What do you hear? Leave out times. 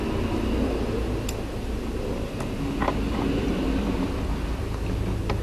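A steady low background rumble, with a few faint, small clicks of the metal valve collets and spring retainer being handled on the cylinder head.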